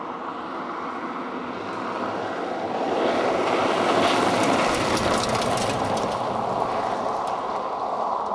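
A rally car passes at speed on a gravel road. Its engine and tyre noise swells to a peak about four seconds in as it goes by, with a spray of loose gravel clattering, then fades as it drives off.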